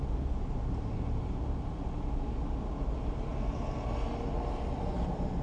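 Steady low vehicle rumble heard from inside a car cabin with its window open.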